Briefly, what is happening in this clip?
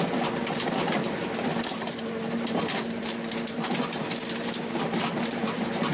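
Mini excavator engine running steadily, with clattering of soil and stones tipped from the bucket onto a conveyor belt.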